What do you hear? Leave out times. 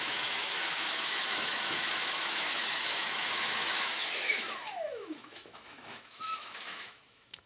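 Dyson V6 Absolute cordless stick vacuum with its soft roller cleaner head running on wooden floorboards, sucking up dust and cat hair: a steady rush of air with a thin high whine.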